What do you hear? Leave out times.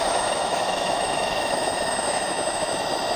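Radio-controlled scale turboprop model aircraft running on the ground, its engine and spinning propeller giving a steady high whine over propeller noise.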